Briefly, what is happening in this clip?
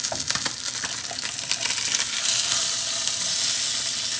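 A whole sea perch and garlic cloves frying in oil in a nonstick pan, sizzling steadily, with a few light knocks as the fish is moved with chopsticks.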